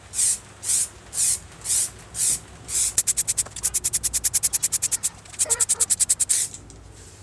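Aerosol spray paint can hissing in short bursts, about two a second, then in two quick runs of much shorter spurts.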